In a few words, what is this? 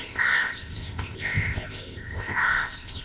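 crow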